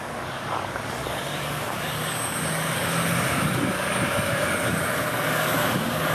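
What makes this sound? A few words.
fire truck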